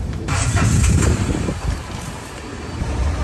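A motor vehicle passing on the street: its noise swells about half a second in and fades again, over a steady low rumble.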